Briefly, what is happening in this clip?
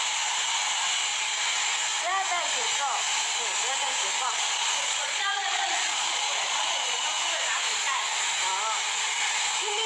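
Handheld hair dryer running steadily, a continuous hiss of blown air, with voices talking over it now and then.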